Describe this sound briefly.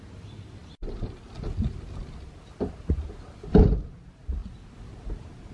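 Outdoor ambience with birds chirping faintly now and then over a steady low background.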